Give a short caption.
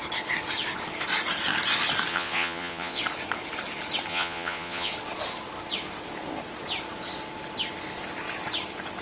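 Pugs making small vocal sounds.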